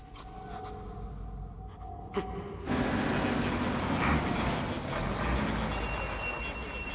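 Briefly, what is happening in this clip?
A steady high ringing tone over a low rumble.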